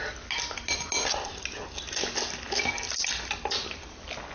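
Wooden chopsticks clicking and scraping against a plastic bowl as stir-fried ramen noodles are picked up and eaten: a run of irregular small clicks.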